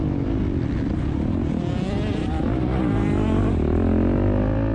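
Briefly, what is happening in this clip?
Several motocross bike engines revving at once, their pitches rising and falling over one another as the riders accelerate and shift through the gears.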